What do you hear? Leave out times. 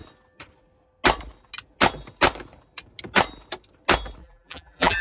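Eight 9mm pistol shots from a Smith & Wesson M&P9 Metal Carry Comp, fired at uneven intervals with some in quick pairs, at steel targets. After the hits a steady ringing lingers from the struck steel plates and fades after the last shot.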